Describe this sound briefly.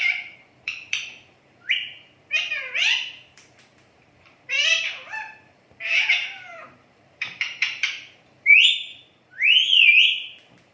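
Rose-ringed parakeet calling.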